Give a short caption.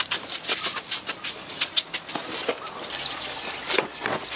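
Scattered sharp clicks and knocks from handling work, with a few short bird chirps in the background.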